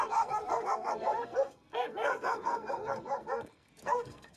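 Several dogs whining and yelping in short rising-and-falling cries that overlap in quick succession, thinning to a few single cries near the end. The dogs are crowding round a bowl of food being dished out to them.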